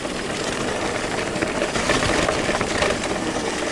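Santa Cruz Bullit e-mountain bike rolling over a rough, rooty trail: steady tyre and trail noise with knocks and rattles from the bike, the loudest knock about halfway through.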